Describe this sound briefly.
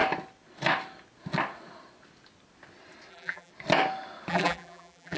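Chef's knife chopping cabbage on a cutting board.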